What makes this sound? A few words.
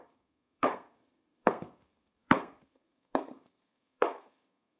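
high heels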